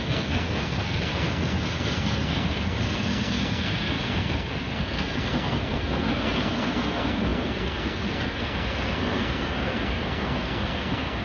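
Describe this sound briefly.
Freight train rolling past, its wheels clattering over the rails with a steady heavy rumble.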